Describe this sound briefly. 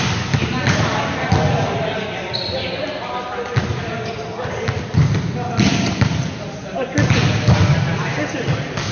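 Volleyballs being struck and slapping on the court floor again and again in a large indoor hall, with players' voices calling out indistinctly between the hits.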